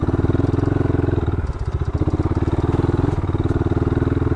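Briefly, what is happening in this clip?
Motorcycle engine running steadily while the bike is ridden, its firing pulses even.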